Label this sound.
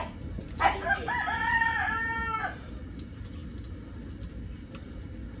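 rooster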